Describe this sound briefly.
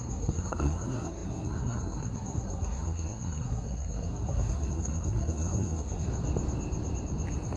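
Crickets chirping in a steady high trill over a low background rumble.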